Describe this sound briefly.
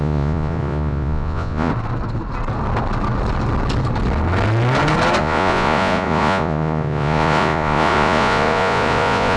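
Opel Astra rally car's engine at racing pace, heard from inside the cabin.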